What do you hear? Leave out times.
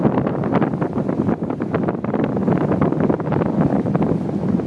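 Strong wind buffeting the microphone, a loud gusting rumble with rapid irregular flutter.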